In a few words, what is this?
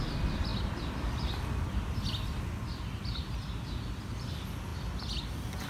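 bird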